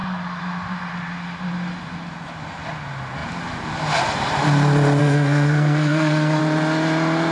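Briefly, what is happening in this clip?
Rear-engined Škoda 130-type rally saloons driven hard past one after another, their four-cylinder engines revving high, the pitch climbing through each gear and dropping on the lift-off into bends.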